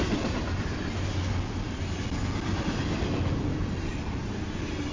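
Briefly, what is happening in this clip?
Double-stack intermodal train's container well cars rolling past close by.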